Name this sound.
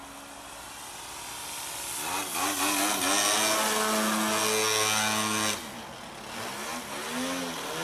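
model airplane engine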